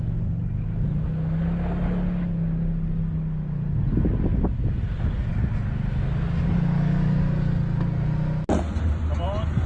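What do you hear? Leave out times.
Off-road 4x4's engine running at low revs as it crawls over slickrock, a steady low rumble that rises and falls in pitch now and then, with faint voices over it.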